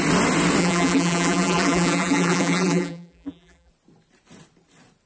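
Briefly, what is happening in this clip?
Corded electric drill with a hole-saw cutter boring a concealed-hinge cup hole into a plywood cabinet door.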